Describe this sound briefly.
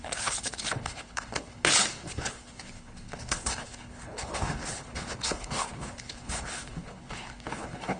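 Hands rubbing and pressing an adhesive-backed plastic trim garnish down onto a car's plastic lower door cladding: irregular scuffing and rubbing with a few sharper handling knocks.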